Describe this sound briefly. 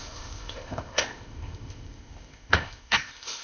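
Crinkling, rustling handling noise in bursts with short pauses.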